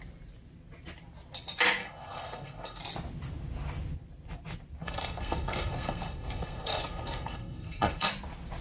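Steel wrenches clinking and tapping against the metal cap and damper rod of a dirt-bike fork cartridge as the cap is worked loose from the stack. Irregular metallic clicks and clinks, with the sharpest click late on.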